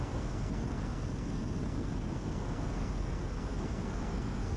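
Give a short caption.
Steady, loud rush of airflow buffeting the microphones of a camera mounted on the outside of a Pipistrel Virus SW 100 light aircraft in flight, on its descent to land.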